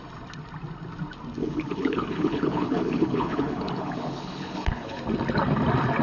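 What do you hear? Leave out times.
Scuba regulator exhaust bubbles gurgling underwater, one burst per breath out.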